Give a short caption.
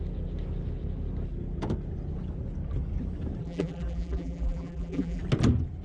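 Small boat under way: a steady motor drone with water and wind noise.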